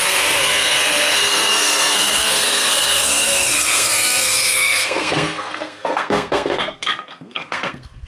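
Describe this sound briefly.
Electric power saw cutting through wood.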